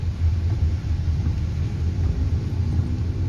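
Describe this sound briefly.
Steady low rumble of road and engine noise inside a car cabin.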